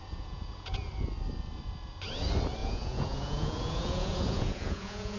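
Quadcopter's electric motors and propellers running, heard up close from the camera mounted on the craft. About two seconds in they spin up, louder, with a rising whine, throttling up for takeoff.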